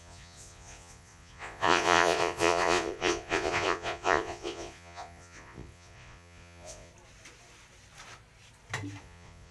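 Water splashing and draining in a clogged toilet bowl. It is loudest for about three seconds from one and a half seconds in, then goes faint.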